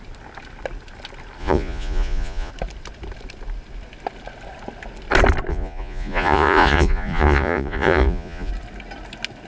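Underwater sound through a camera mounted on a speargun: water noise with a sharp knock a little under two seconds in, then a loud cluster of knocks and rushing water from about five and a half to eight seconds.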